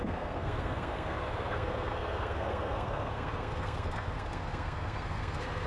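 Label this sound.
truck engine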